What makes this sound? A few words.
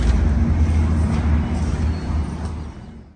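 traffic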